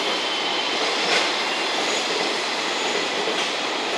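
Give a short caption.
A 22-car container freight train's wagons rolling past: steady noise of steel wheels on rails, with a few brief high wheel squeals and occasional clicks.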